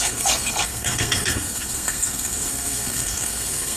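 Wooden spatula stirring thick curry masala in a metal kadai: a few soft scraping strokes, then a quick run of four sharp clicks about a second in, over a faint steady hiss.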